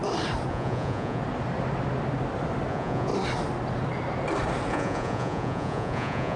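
Steady gym room noise with a low hum, broken four times by short hissing puffs of air.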